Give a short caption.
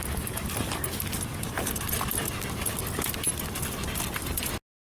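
Low rumbling noise from a handheld camera outdoors, with many scattered light clicks and taps.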